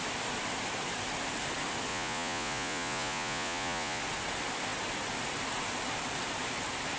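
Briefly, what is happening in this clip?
Heavy tropical rain pouring steadily, an unbroken hiss of a downpour.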